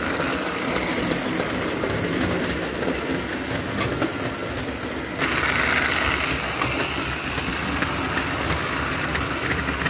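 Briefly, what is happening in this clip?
Model train running on a layout: the electric motor of a V160 diesel locomotive model humming while its tank wagons roll over the track.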